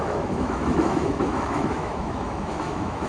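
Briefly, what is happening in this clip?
MBTA Blue Line subway car running on its tracks, heard from inside the car: a steady wheel-on-rail rumble with clickety-clack.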